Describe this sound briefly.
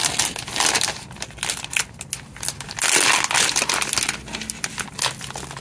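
Crinkling of plastic nori packaging as it is handled, on and off.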